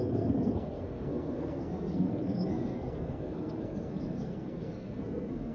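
Outdoor ambience: a steady low rumble with faint, scattered chirps of small birds.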